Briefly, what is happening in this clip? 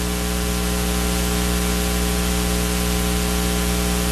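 Steady electrical mains hum with a stack of even overtones under a constant hiss.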